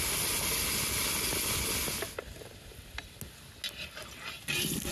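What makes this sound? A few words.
frying oil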